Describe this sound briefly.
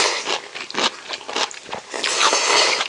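Crisp crunching of chonggak (ponytail radish) kimchi being bitten and chewed, with slurps of ramyeon noodles.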